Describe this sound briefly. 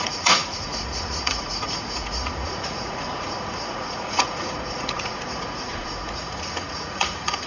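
Small screwdriver prying at the plastic side trim of an Epson Stylus Photo RX685 printer: a few scattered sharp plastic clicks.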